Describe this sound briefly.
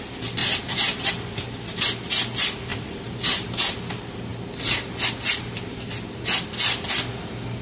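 Lemon being zested on a long metal rasp grater.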